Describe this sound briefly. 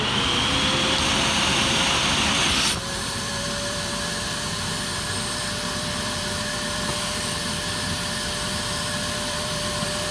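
Vacuum cleaner switching on.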